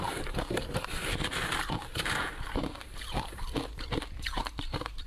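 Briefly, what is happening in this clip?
Close-miked crunching and chewing of mouthfuls of shaved ice, a dense crackle of small bites, with a metal spoon scooping through the ice in a metal tray.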